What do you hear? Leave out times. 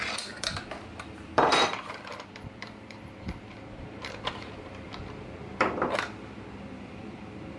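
Scattered metallic clinks and clicks of an angle grinder's disc being changed: a pin spanner working the flange nut and a thin cutting disc being lifted off.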